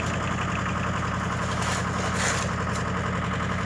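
Towable diesel air compressor's engine running steadily at a constant speed, with a few short sharp noises about two seconds in.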